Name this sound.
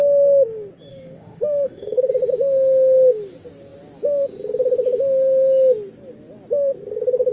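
dove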